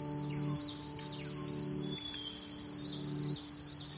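Dense, steady, high-pitched insect chorus, with a few faint bird chirps and a low hum underneath that comes and goes.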